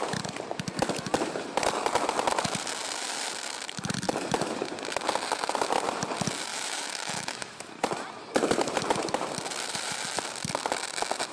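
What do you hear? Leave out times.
Aerial fireworks bursting overhead in a dense stream of bangs and crackling.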